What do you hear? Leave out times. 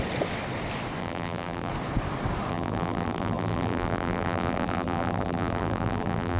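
Wind buffeting the microphone over choppy lake water lapping at the edge, a steady rushing noise.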